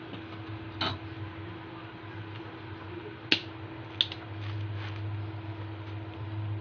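A few sharp clicks of tools being handled at the workbench, the loudest about three and a half seconds in, over a steady low electrical hum.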